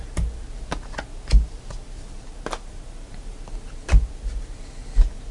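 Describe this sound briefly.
Trading cards being flipped through by hand.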